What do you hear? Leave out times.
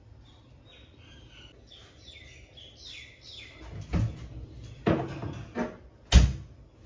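A bird chirping over and over in short, falling high notes.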